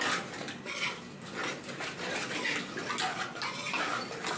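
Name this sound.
wok spatula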